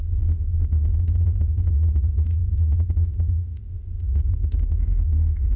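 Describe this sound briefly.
Low rumble of a Chevrolet Silverado pickup driving on a snow-covered road, picked up by a camera mounted low on the outside of the truck.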